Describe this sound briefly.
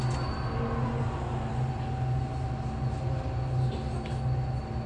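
Alstom Metropolis driverless metro train pulling out and running through the tunnel, with a steady low rumble and the whine of its electric drive.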